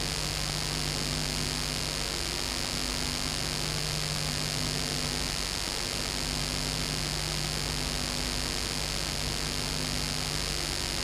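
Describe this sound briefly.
Steady electrical hum and hiss.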